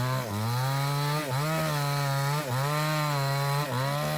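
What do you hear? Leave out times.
New West 628 two-stroke chainsaw at full throttle, its 24-inch bar cutting through a thick sengon trunk.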